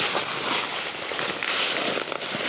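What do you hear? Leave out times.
Irregular rustling and clicking as a rucksack is handled, with feet shuffling in dry fallen leaves.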